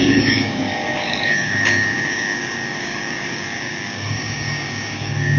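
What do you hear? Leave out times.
Wahl KM10 electric dog clipper with a #30 blade running with a steady whine as it shaves the fur from a dog's paw pads.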